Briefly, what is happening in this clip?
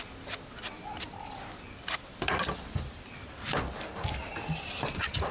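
A kitchen knife peeling sweet potato and taro root by hand: irregular sharp scrapes and clicks of the blade, some in quick clusters, with knocks on a wooden chopping board.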